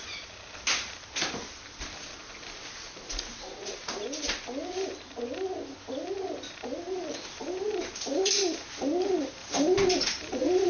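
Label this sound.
pigeon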